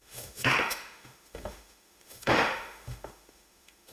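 Chef's knife cutting the skin off a celeriac root on a wooden board: two long slicing strokes about two seconds apart, each followed by a lighter knock.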